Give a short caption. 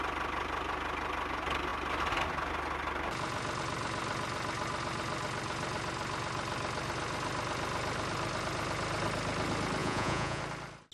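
Engine sound of a miniature DIY tractor running steadily with a fast, even pulse.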